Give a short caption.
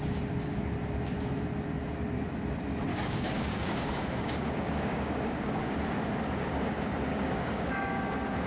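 Inside a CTA 2600-series rapid-transit car running through a subway tunnel: a loud, steady rumble of wheels and running gear.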